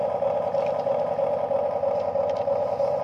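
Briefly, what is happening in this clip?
Huina radio-controlled toy excavator's electric motors and gearboxes whining steadily as the upper body turns.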